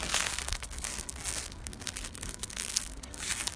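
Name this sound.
plastic bag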